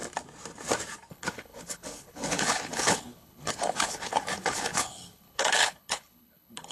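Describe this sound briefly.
Handling of a CPU's retail packaging: irregular rustling, clicks and taps of cardboard box flaps and a clear plastic clamshell tray being moved and opened.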